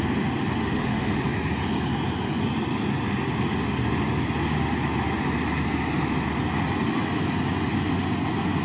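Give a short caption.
Malkit combine harvester running steadily while cutting a standing rice crop, its engine and machinery giving one continuous, unbroken drone.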